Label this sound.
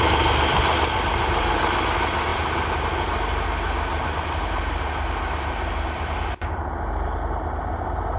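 rail trolley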